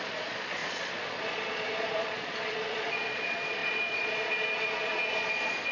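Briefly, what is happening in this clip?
O gauge Lionel model trains rolling on three-rail track, the freight cars clicking over the rail joints.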